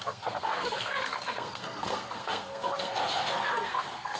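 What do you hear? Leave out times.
A flock of ready-to-lay pullets clucking without pause, many birds calling at once, as they are caught and put into wire layer cages.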